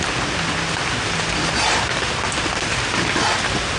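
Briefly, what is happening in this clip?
Cleaver cutting raw beef into chunks on a wooden cutting board: irregular short taps and clicks of the blade against the wood, over a steady hiss.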